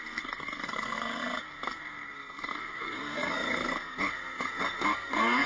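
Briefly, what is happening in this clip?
Dirt bike engine ridden on a trail, heard from the rider's camera, revving up and falling back again and again as the throttle opens and closes.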